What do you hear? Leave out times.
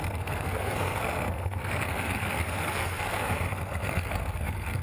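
Freefall wind rushing over the microphone of a skydiver's worn camera: loud, steady wind noise with a strong low rumble that never lets up.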